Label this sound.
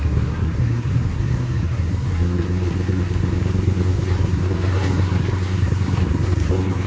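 bulldozer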